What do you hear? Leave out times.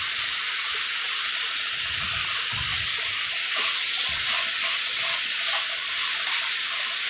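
Beef rib meat sizzling on a hot iron griddle, a steady loud hiss.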